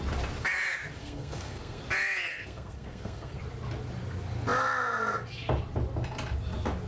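Pet crow cawing three times, a second or two apart, the third call the longest.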